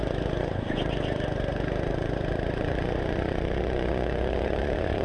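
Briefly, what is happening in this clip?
Go-kart engine running hard, heard from on board. Its pitch climbs as the kart accelerates and drops away each time it lifts or brakes for a corner, several times over, with steady road and wind noise underneath.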